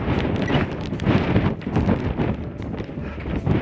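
Strong wind buffeting the action camera's microphone, a loud uneven rumble rising and falling in gusts.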